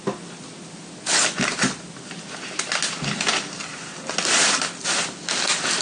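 Baking parchment rustling and crinkling as hands pull and smooth it under a sponge cake, in several short bursts, with one sharp click near the end.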